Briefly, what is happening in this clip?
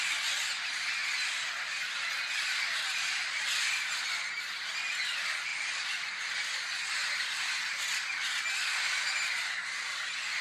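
A large flock of small birds perched on overhead power lines, calling all at once: a dense, continuous chatter of squeaks and squawks that holds steady throughout.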